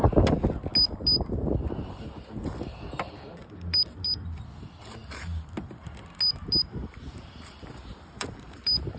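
Handheld paint thickness gauge giving a short high double beep each time it takes a reading on the car's body panels, four times at roughly two-and-a-half-second intervals, over low rumbling handling noise.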